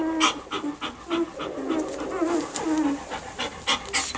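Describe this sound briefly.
German Shepherd bitch panting rapidly just after whelping.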